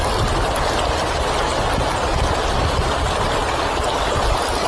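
River current rushing steadily past, an even water noise without a break, with one short click at the very start.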